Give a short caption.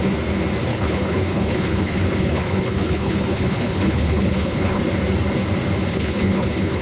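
Food frying in a pan on a gas stove: a steady sizzle under a steady low hum.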